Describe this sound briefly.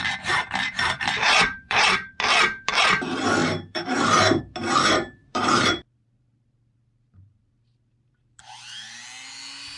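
Hand file rasping in quick back-and-forth strokes on a rusty metal axe head, filing out the socket and slots.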